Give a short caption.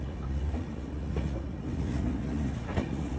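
Moving train running along the track.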